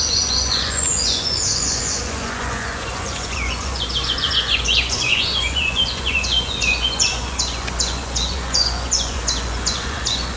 Angry cows in a pasture. Cows are disgruntled because there's a lot of veals and we are very near.
23 July, 08:10